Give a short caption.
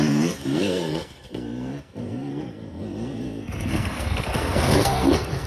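Enduro dirt bike engine revving up and down under throttle as it climbs a rocky trail, with knocks from the rough ground.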